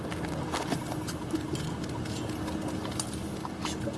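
Footsteps on a concrete pier: a few scattered light taps over a steady outdoor background with a faint low hum.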